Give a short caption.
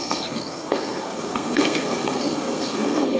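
Open-air ambience with a few sharp pops of baseballs smacking into leather gloves during catch practice.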